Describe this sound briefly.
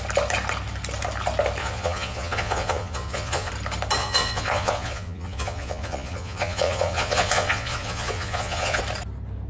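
Wire balloon whisk beating eggs and caster sugar in a glass bowl.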